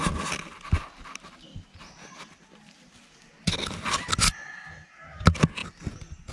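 Macaques handling an action camera: hands rubbing and scraping over the housing and microphone in irregular bursts, with a few sharp taps and knocks, the loudest a pair about five and a half seconds in.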